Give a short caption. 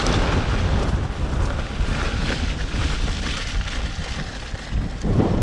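Steady wind buffeting on an action camera's microphone while riding, mixed with the rumble of an electric unicycle's tyre rolling over a sandy gravel trail.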